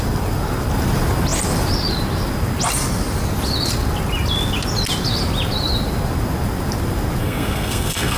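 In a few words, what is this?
bird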